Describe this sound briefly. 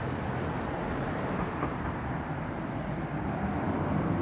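Road traffic passing close by.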